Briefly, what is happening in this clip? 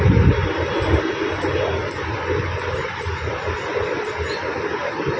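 Steady road-traffic noise with passing rumbles.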